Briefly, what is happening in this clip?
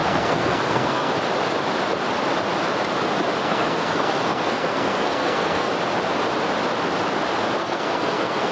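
Whitewater river rapids rushing steadily.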